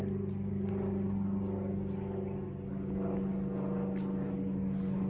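A steady low mechanical hum, unchanging in pitch, with a few faint clicks scattered through it.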